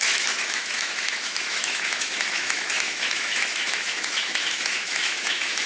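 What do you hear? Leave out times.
Audience applauding.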